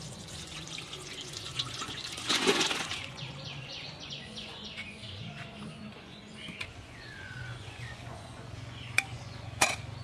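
Thick fish curry poured and scraped out of a metal wok into a steel bowl, a wet sloshing pour loudest about two and a half seconds in. Near the end, two sharp metal clinks as a steel plate is set on a cooking pot as a lid.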